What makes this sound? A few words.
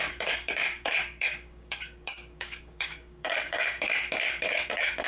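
kitchen utensil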